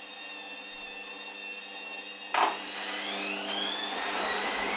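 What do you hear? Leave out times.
Hoover Dynamic washing machine on its final spin with a badly unbalanced load.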